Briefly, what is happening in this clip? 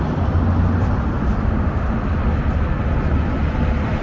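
City street traffic.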